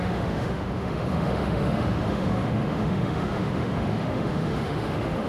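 First-generation BN ACEC light rail train standing at the platform with its doors open, its on-board equipment making a steady low hum.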